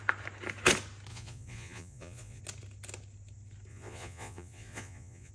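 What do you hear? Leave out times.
Rustling and light clicks of cash envelopes and a binder being handled.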